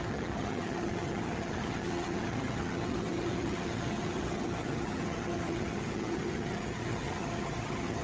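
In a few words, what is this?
train air conditioning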